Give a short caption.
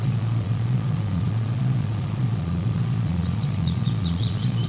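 A steady low mechanical hum with a fine pulsing texture.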